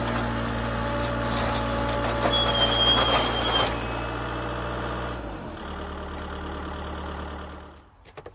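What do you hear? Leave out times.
A Bobcat Toolcat's diesel engine runs steadily with clanks and rattles.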